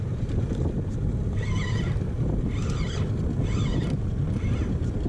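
Steady low rumble of the boat's outboard motor and wind on the microphone while trolling. Over it, a spinning reel is cranked as a hooked barracuda is reeled in, making a faint whirr that repeats about once a second.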